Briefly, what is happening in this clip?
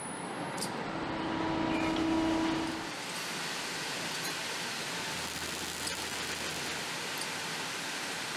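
Engine-plant machinery noise.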